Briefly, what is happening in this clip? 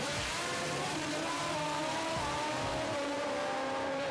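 Fuel-injected Hayabusa-powered Pro Mod drag bike launching at full throttle and running away down the strip, very loud.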